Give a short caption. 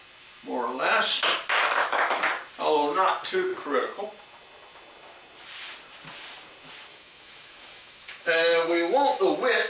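A man's voice speaking in short spells, with brief rustling and a few sharp taps of a canvas drop cloth being spread and smoothed on a table.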